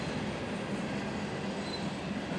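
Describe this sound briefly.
Mixed freight train of boxcars, centerbeam flatcars and tank cars rolling past at close range: steel wheels running loudly and steadily over the rails.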